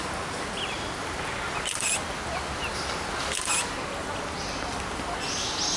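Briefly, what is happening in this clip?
Camera shutter clicks, about a dozen single sharp clicks at irregular intervals, over faint high peeping from eastern spot-billed duck ducklings.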